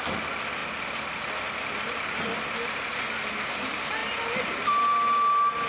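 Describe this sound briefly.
Fire engine's diesel engine idling steadily.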